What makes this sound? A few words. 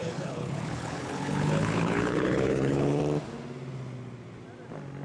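car engine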